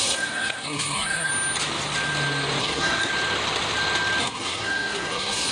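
Front-discharge concrete mixer truck running as it pours concrete down its chute, a loud steady rumbling noise, with a reversing alarm beeping about once a second.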